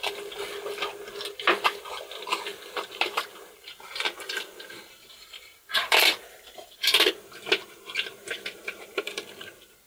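A dog gnawing and chewing on something held between its front paws: scattered crunching and tearing sounds, with two louder crunches about six and seven seconds in.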